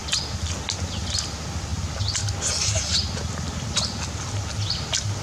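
Small birds chirping in short, quick falling calls, with a few sharp clicks and light handling sounds as grilled fish and rice are picked apart by hand, over a low steady hum.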